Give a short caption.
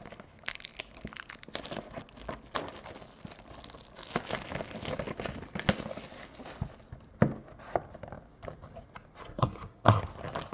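Silver foil trading-card pack being handled and torn open, crinkling in several spells with short pauses and sharp crackles.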